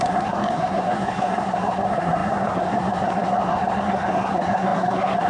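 2TE10M diesel locomotive's 10D100 two-stroke opposed-piston diesel engine working as it pulls a freight train away from a stand. It makes a steady drone with a fast, even pulsing tone above a lower hum.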